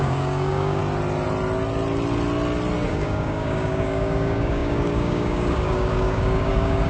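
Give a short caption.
V8 muscle-car engines at full throttle in a drag race, heard from inside one of the cars. The engine note climbs through several quick automatic upshifts.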